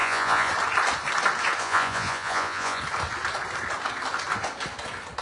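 Audience applauding, the clapping slowly dying away and thinning to a few scattered claps near the end.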